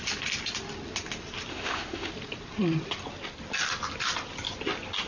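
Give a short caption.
Close-miked eating with the hands: many short wet clicks of chewing and lip-smacking, with bites into crisp fried fish and spring roll.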